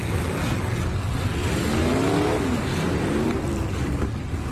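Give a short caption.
Several demolition derby cars' engines revving hard, their pitch rising and falling over and over as they accelerate and ram each other.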